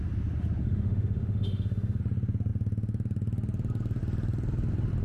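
Motorbike engine idling, a loud, steady, rapid low putter.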